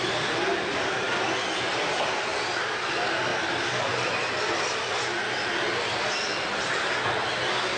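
Several 1/10-scale electric RC stadium trucks racing around an indoor track: a steady, loud blend of motor whine and tyre noise in a large hall.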